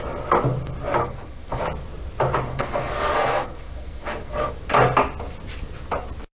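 Plastic treadmill accessory tray knocking and scraping against the metal uprights and crossbar as it is set in place: a string of light knocks, a rubbing scrape about three seconds in, and the loudest knock about five seconds in. The sound cuts out abruptly near the end.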